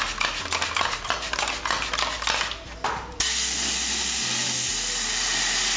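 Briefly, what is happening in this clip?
A quick run of clicks and knocks.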